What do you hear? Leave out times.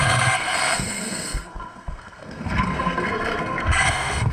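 Scuba diver breathing through a regulator underwater.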